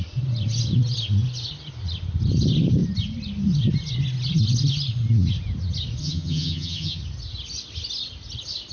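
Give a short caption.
Small birds chirping and twittering continuously in quick, high short notes.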